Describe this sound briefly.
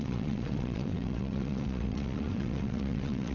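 Steady cabin noise of a car driving in rain: engine and tyre drone on the wet road, with rain hitting the windscreen and body.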